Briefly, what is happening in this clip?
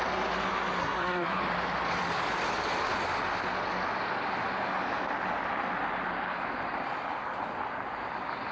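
Street traffic.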